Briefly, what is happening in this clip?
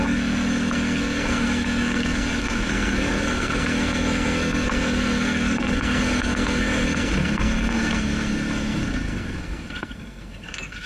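ATV engine running under throttle over a rough dirt track.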